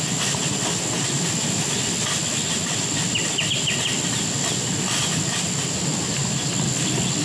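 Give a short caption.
Footsteps on a forest trail.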